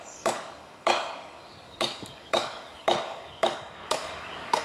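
A camp knife chopping into an oak limb: about ten sharp blade strikes into the wood, nearly two a second, the later strikes lighter.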